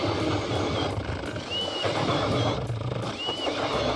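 Power ice auger boring through lake ice: its motor running steadily under load while the spiral blade grinds and churns up ice chips.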